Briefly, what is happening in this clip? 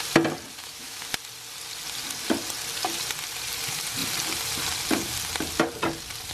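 Diced pork frying in oil in a nonstick pan: a steady sizzle.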